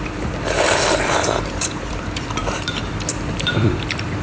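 Wooden chopsticks clicking and clinking lightly against a black clay noodle pot while noodles are lifted, with a brief noisy rush about a second in.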